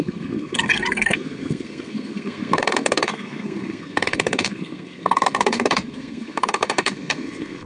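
Hammer tapping small flat-headed pin nails into the thin back panel of a wooden box, in several quick bursts of rapid taps.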